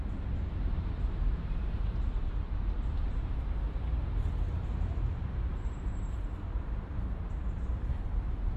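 Steady outdoor street ambience: a low rumble with an even hiss, and a brief faint high whistle about six seconds in.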